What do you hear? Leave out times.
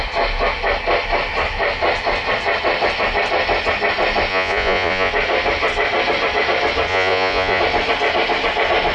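Steam-locomotive chuffing and hissing from a Märklin Union Pacific Big Boy model.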